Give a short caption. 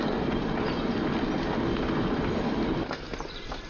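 Mountain bike riding along a park path and a muddy woodland trail.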